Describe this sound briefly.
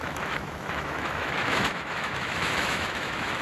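Motorcycle engine running steadily at cruising speed under heavy wind noise on the microphone; the exhaust is loud enough that the bike is said to need a new muffler.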